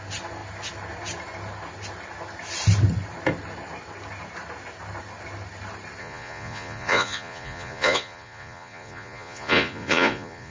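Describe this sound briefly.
A metal spoon clinking and tapping against a ceramic plate, about a dozen sharp clinks spread irregularly, some in quick pairs.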